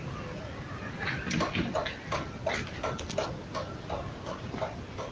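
Turn-indicator flasher of a Kubota MU4501 tractor ticking faintly, a few uneven clicks a second.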